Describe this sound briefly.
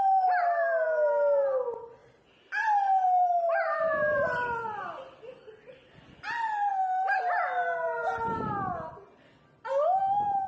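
A puppy howling: about five long drawn-out howls in a row, each sliding down in pitch, with short breaks between them.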